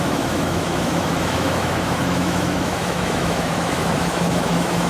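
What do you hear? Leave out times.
Hydraulic excavator's diesel engine running steadily under working load, a constant hum with a wash of mechanical noise over it.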